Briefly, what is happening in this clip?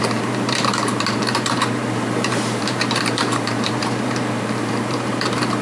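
Typing on a computer keyboard: irregular runs of key clicks with short pauses between them, over a faint steady low hum.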